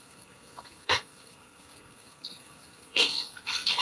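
A single sharp snip about a second in, the sound of wire cutters cutting through a length of 0.8 mm craft wire, with a couple of faint ticks of handling. A short noisy rustle comes near the end.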